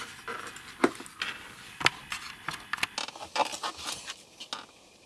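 Irregular small clicks, taps and scrapes of hands handling a plastic plug and wires on a wooden desk, stopping about four and a half seconds in.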